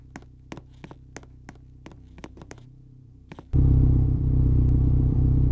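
A series of faint sharp clicks over a low hum, then, about two-thirds of the way in, a much louder low-pitched machine hum starts suddenly and runs steadily.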